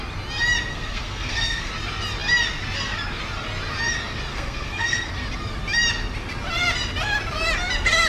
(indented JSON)
{
  "title": "St Nicholas Cliff, Scarborough, UK - kittiwakes at the grand hotel ...",
  "date": "2019-07-25 10:12:00",
  "description": "kittiwakes at the grand hotel ... SASS ... bird calls ... herring gull ... background noise ... voices ... footfall ... traffic ... boats leaving the harbour ... air conditioning units ... almost a month since the last visit ... the ledges etc are very cramped now ... the young are almost as big as the adults ... many are enthusiastic wing flappers exercising their wings ...",
  "latitude": "54.28",
  "longitude": "-0.40",
  "altitude": "36",
  "timezone": "Europe/London"
}